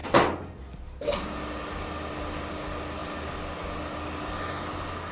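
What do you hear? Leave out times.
A 220 V single-phase capacitor motor being switched on and running up to speed.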